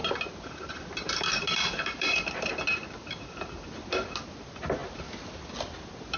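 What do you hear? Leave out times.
Thin metal electrolysis wires clinking and tapping as they are handled and adjusted, in irregular clusters of light clicks.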